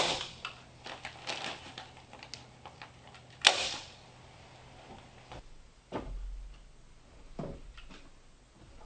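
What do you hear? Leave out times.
Sharp clicks and knocks of hand work on wooden floor joists while fiberglass insulation batts are fitted.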